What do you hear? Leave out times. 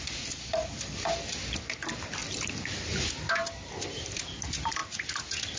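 A knife cutting small pieces from a peeled cassava slice held in the hand, with irregular crisp cuts, and the chunks dropping into a pan of water in short plops.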